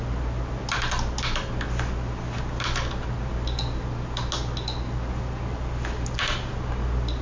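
Scattered computer keyboard key presses and mouse clicks, about a dozen, irregularly spaced, the loudest a little before the end, over a steady low hum.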